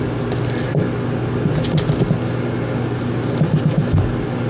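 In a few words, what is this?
hum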